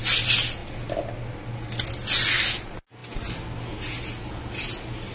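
A knife peeling the thick skin off a raw green banana, in several short scraping strokes as strips of peel are cut and pulled away.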